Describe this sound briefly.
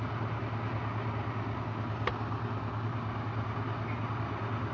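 Steady low hum with background hiss, the room tone of a recording setup.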